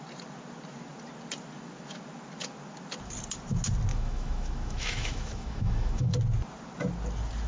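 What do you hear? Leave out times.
Hands working rubber vacuum hoses and clamps off a car engine's intake manifold: scattered clicks and knocks of hose and fittings. A low rumble comes and goes in two long stretches and breaks off sharply between them.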